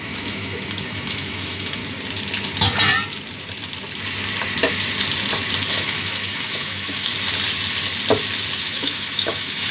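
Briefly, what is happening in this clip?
Shrimp frying in hot oil with garlic and ginger in a nonstick frying pan.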